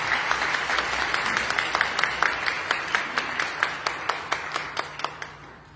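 Audience applauding: a dense round of clapping that thins to scattered single claps and dies away near the end.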